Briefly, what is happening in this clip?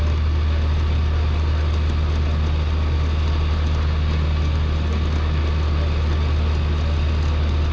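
Cessna 150's four-cylinder Continental O-200 engine and propeller droning steadily, heard inside the cabin, with the airplane held nose-high in slow flight at zero indicated airspeed just above the stall.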